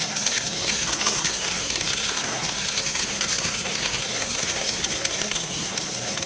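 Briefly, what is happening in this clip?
Many motorised LEGO Great Ball Contraption modules running at once: a steady, dense clatter of small plastic balls rattling through lifts, conveyors and chutes, with the fine ticking of LEGO gears and mechanisms.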